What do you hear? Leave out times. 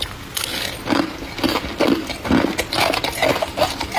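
Frosted ice being bitten and crunched close to the microphone, a dense crackling of breaking ice.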